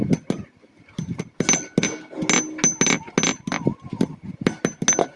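Hammer blows on thin steel wire lying on a steel block anvil: a quick, irregular run of sharp metallic clinks, each with a short ring, with a pause about half a second in.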